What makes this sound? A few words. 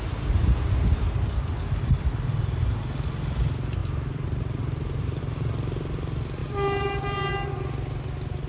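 train horn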